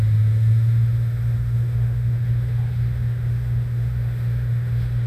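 Wind rumbling on the microphone over a steady low hum.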